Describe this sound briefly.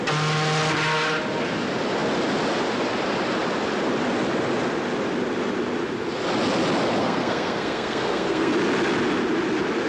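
Rough sea and wind: a steady, dense rush of breaking waves and wind noise.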